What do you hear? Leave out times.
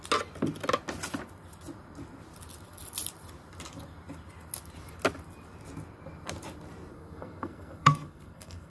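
A small knife paring garlic cloves over a plastic cutting board: scattered light clicks and taps.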